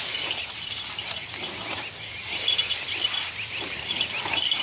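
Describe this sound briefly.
Deoni cow and calf tearing at and munching fresh green fodder: irregular crackling and rustling of grass pulled and chewed.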